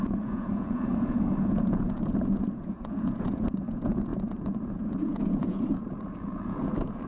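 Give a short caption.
Mountain bike ridden fast down a dirt forest singletrack: a steady rushing rumble of tyres on the trail, with frequent small clicks and rattles from the bike over the rough ground.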